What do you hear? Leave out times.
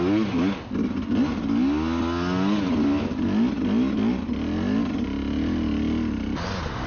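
Enduro dirt bike engine heard up close from the rider's own bike, revving up and down repeatedly as it works along a rough hillside trail.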